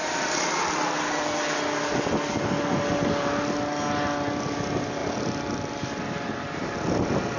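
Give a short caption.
Electric motor and propeller of a 59-inch radio-controlled biplane whining steadily in flight overhead.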